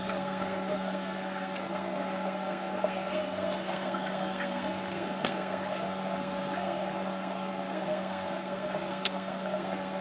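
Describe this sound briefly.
Steady low electrical hum, under the faint scratching of a graphite pencil shading on paper, with a few light ticks.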